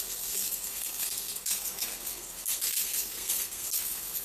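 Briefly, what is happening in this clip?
Garlic being peeled by hand: the dry, papery skins crackling and rustling under the fingers, with irregular small clicks and scratches.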